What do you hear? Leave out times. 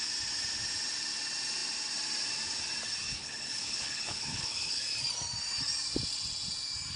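Small electric motor and rotor blades of a Double Horse 9053 RC helicopter whining steadily as it hovers low.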